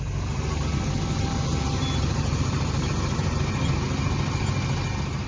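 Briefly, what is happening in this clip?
Heavy diesel engines of a rail work vehicle running as the work train is moved slowly along the track.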